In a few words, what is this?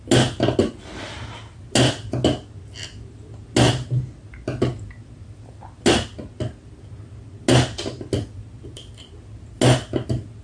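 soldering iron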